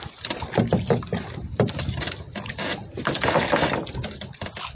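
Water lapping against the hull of a small outrigger fishing boat, with scattered irregular knocks and rustles.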